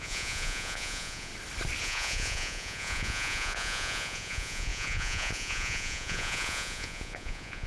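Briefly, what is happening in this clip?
Sliding fast over soft, wet spring slush: a continuous slushy hiss, with occasional sharp knocks and scrapes as the snow gets rougher.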